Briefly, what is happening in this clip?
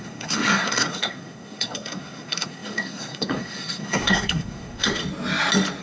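Metal-on-metal clinks and ratchet clicks as a socket and ratchet work the driveshaft U-joint bolts at the Jeep's transfer case output yoke.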